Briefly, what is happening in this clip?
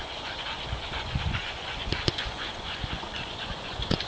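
A team of Siberian huskies in harness trotting on a dirt trail, pulling a three-wheeled dog rig.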